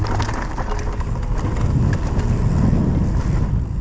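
Wind buffeting the camera microphone over the rumble and rattle of a Scott Ransom 920 full-suspension mountain bike rolling fast down a dirt trail, its tyres on dirt and leaves, with a few short knocks from the trail surface.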